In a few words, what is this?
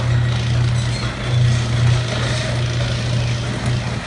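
garage door opener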